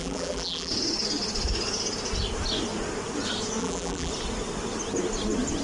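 Honeybees humming steadily around an open hive as a comb frame is held up, the sound of a colony with a laying queen. Short high chirps are scattered through the hum, most of them about a second in.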